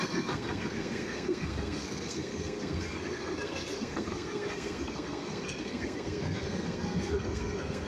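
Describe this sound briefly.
Cars of a Union Pacific manifest freight train, covered hoppers and tank cars, rolling past: a steady noise of steel wheels on rail, with clicking as the trucks pass over the rail joints.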